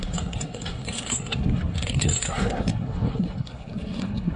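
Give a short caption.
Irregular metallic clinking and jangling of an arborist's climbing and rigging gear, over a steady low rumble.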